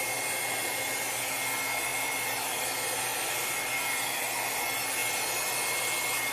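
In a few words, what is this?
hair dryer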